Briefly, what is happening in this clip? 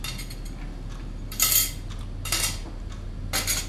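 Cutlery and dishes clinking: a dozen or so light, scattered clinks at uneven intervals.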